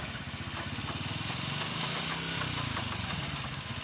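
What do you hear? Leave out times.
Italika FT 150 GTS single-cylinder four-stroke engine running steadily in third gear with the rear wheel spinning off the ground and the drive chain jerking. The noise is, by the mechanic's reckoning, almost surely a fault in the gearbox's third gear.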